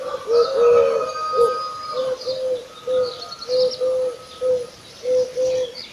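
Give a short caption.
Several birds singing together.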